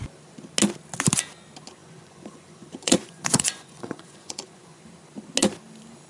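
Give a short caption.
Spring-loaded manual desoldering pump (solder sucker) snapping as it is cocked and fired, pulling molten solder out of through-hole pins.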